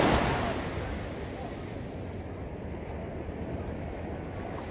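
Small ocean wave breaking on the sand, its rush of surf loudest at the start and fading over about a second, then the steady wash of low surf.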